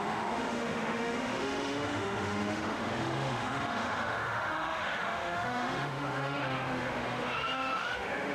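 Rallycross cars' engines running hard as they race past, several engine notes overlapping, with revs rising in the middle. A brief tyre squeal comes about eight seconds in.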